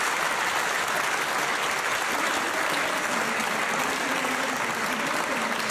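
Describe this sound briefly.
Large audience applauding, many people clapping steadily and loudly.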